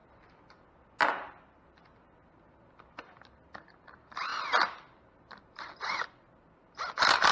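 Charge pump cover bolts being run down with an impact wrench on a long socket extension. A metal clink comes about half a second in, then short bursts of the tool spinning with a rising-and-falling whine, and near the end a loud rapid hammering as the bolts seat.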